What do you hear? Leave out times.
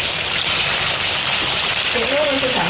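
Slices of sweet beef dendeng sizzling steadily as they fry in hot oil in a wok.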